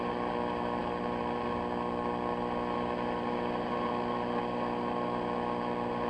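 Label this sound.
television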